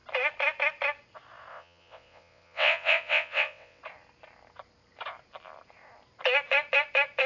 Frogs chirping, at the Hostel
Zoom H2n MS+XY